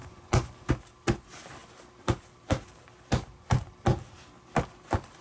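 An open hand slapping the palm of a leather Mizuno Global Elite junior baseball glove, about eleven sharp slaps at roughly two a second, often in pairs. The slaps press a patch in the repaired pocket down so it sticks.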